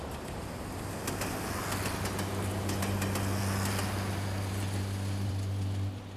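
Street traffic noise with a steady low engine hum, fading away near the end.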